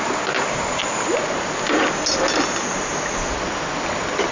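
A steady high-pitched chorus of insects, with a few short clicks and knocks, the loudest about two seconds in.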